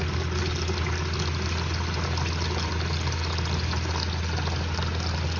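Hot water running in a steady stream from a faucet into a plastic tub, over a steady low hum.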